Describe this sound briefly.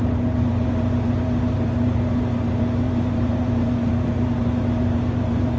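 Steady low hum with a faint hiss behind it.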